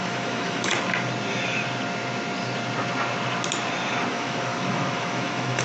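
Computer mouse clicking the chat's "next" button: three pairs of sharp clicks about two seconds apart, over a faint steady hum.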